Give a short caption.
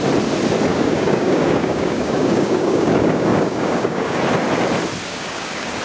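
Small wind-driven waves breaking and washing on a lake shore, with wind buffeting the microphone.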